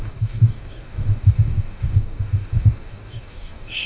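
Dull, low thuds of computer-keyboard keystrokes, irregular and a few a second, with no click on top.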